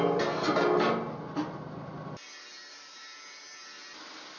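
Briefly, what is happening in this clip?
Steady high hiss of steel being cut, as the wheel arches are cut out of the steel gas-bottle body.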